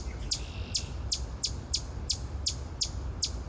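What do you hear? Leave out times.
Eastern chipmunk giving its repeated 'chip' call.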